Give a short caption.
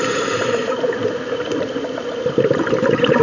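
Scuba regulator breathing heard underwater.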